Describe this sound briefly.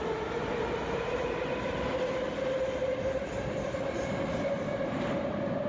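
Moscow Metro train traction motors whining.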